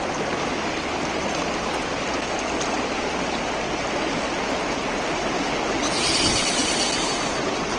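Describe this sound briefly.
Shallow, rocky mountain stream rushing steadily over stones in pocket water.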